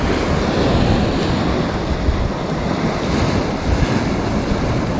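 Sea waves washing steadily, with wind buffeting the microphone in uneven gusts.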